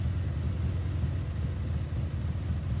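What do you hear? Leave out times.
Honda VF750 Magna's V4 engine idling rough, as it does with clogged idle circuits on the left-bank carburettors.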